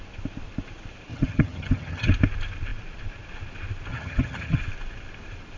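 Mountain bike descending a rough dirt trail: the bike rattling and knocking irregularly over bumps and roots, the hardest hits about two seconds in, over a steady low rumble.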